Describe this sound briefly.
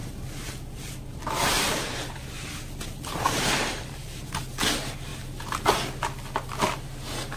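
Hands squeezing and crumbling clumps of damp, gritty sand-cement mix in a plastic bucket: irregular crunching and gritty crumbling, clump after clump.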